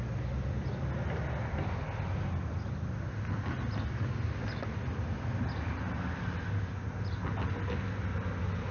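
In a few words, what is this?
car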